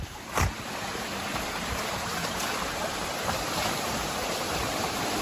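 Water of a stream rushing steadily, growing gradually louder. Two footsteps on the dirt trail come just before it near the start.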